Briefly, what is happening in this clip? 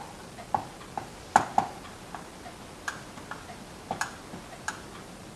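Dry-erase marker writing on a whiteboard: a string of light, irregularly spaced taps and clicks as the letters are formed.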